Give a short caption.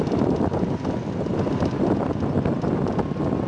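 Steady road and engine noise of a moving vehicle, with wind buffeting the microphone.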